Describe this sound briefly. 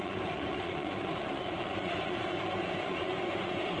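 Harsh noise wall performed live: a loud, dense, unchanging wall of distorted static, heaviest in the lower-middle range, with no rhythm, breaks or changes.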